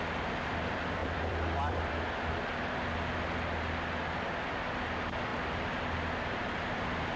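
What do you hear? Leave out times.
Cessna 152's four-cylinder Lycoming engine and propeller droning steadily in cruise flight, heard from inside the cabin.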